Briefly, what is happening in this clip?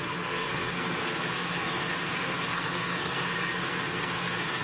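Metal lathe running steadily while turning the outside of an aluminum bar. Its drive gives an even hum with a couple of steady higher tones.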